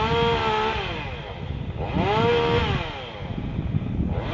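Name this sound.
engine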